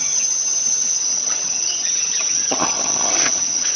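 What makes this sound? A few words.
insects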